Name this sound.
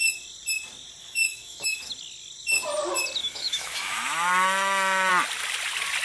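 cow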